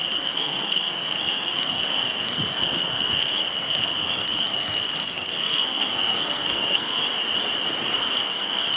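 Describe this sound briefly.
Falafels frying in a pan on a camp stove: a steady sizzle with scattered small pops, over a steady high-pitched whine.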